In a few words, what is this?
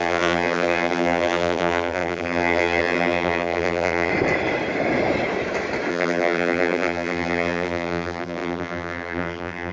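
steam train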